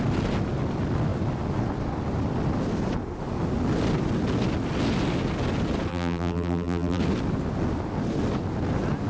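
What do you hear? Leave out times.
Steady rush of wind buffeting the microphone of a camera mounted on a hang glider's wing in flight.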